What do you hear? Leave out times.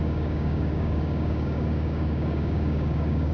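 Steady drone of a single-engine propeller light aircraft's engine and propeller at cruise, heard from inside the cabin: a deep even hum that does not change.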